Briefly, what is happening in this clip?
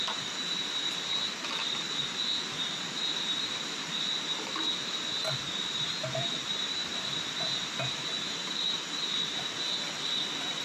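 Steady chorus of forest insects, a constant high-pitched drone, with scattered clicks and knocks from a camp gas stove, canister and pot being handled.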